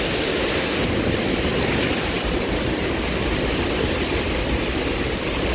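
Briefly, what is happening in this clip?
Derecho storm winds blowing hard and steadily with heavy rain, an even rushing noise with a deep rumble of wind on the microphone.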